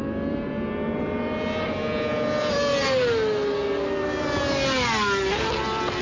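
Sport motorcycle running hard on a race track, its high-revving engine note falling sharply in pitch twice as it passes.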